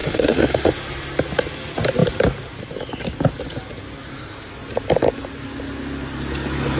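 Short knocks, clicks and rubbing from handling the phone and the gear, then a low steady hum that grows louder over the last few seconds.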